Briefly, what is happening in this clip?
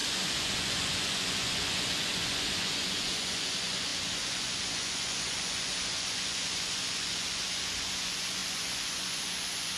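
Powerworks 1700 PSI electric pressure washer running: steady hum of its electric motor pump under the hiss of a high-pressure water spray.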